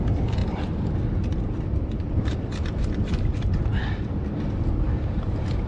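Small chisel clicking and scraping against mussel shells as giant mussels are pried off a rock, with a run of sharp clicks in the middle. A steady low rumble of wind on the microphone runs underneath.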